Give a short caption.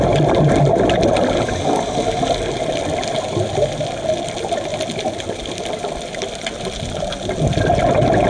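Scuba diver's breathing heard underwater.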